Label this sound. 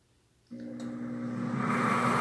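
blender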